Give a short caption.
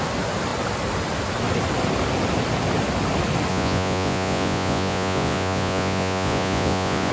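Mountain stream rushing over rocks in a steady, even wash of water noise.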